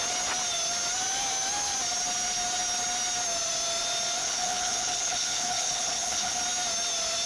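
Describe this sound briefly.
Mini FPV quadcopter's brushless motors (HGLRC Flame 1407) spinning 4-inch props, heard from the onboard camera: a steady high whine whose pitch wavers up and down with the throttle.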